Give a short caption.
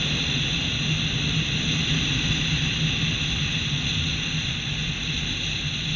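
Steady wind rushing over a body-worn camera's microphone as a skydiver glides down under an open parachute canopy, with a low rumble and a hiss that hold steady.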